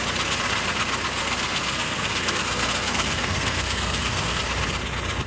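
Vintage tractor engine running steadily close by as it drives along the lane, easing slightly near the end.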